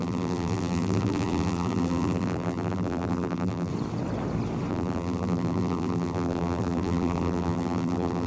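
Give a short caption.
Mil Mi-171 helicopter's twin turboshaft engines and main rotor running loud and steady as it comes in over the landing zone and settles onto the ground, with a steady stack of low rotor tones under a dense roar.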